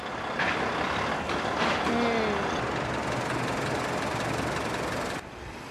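Outdoor traffic noise with trucks, a dense steady rush, with a short falling whine about one and a half seconds in. The noise drops suddenly shortly before the end.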